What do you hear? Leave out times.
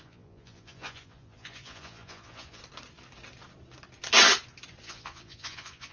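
Packing materials being handled: plastic and tape crinkling and rustling in short bursts.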